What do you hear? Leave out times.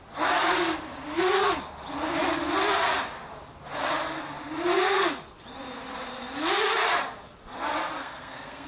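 3D fixed-pitch quadcopter with Redcon 2217 2200 KV motors and 8045 propellers flying aerobatics.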